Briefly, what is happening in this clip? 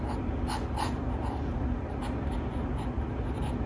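Drawing strokes scratching on sketchbook paper, faint, quick and irregular, over a low steady hum.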